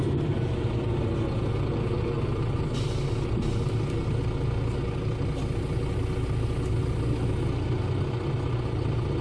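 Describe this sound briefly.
Mercedes-Benz OM906 LA inline-six turbodiesel of a 2003 Citaro city bus driving through its ZF 5HP 502 C automatic gearbox, heard from near the engine.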